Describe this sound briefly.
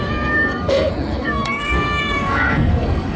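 A cat meowing.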